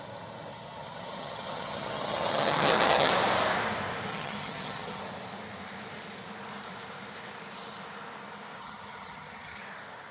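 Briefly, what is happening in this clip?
ÖBB push-pull passenger train with a Class 1144 electric locomotive at the rear passing by.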